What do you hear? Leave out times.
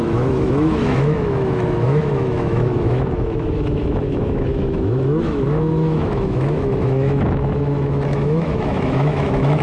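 Snowmobile engine running under way, its pitch rising and falling as the throttle is worked.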